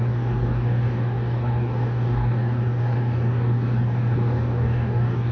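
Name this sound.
bird belly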